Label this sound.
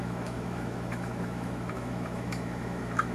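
screwdriver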